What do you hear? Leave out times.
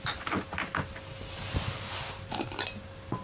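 A run of light clicks and taps.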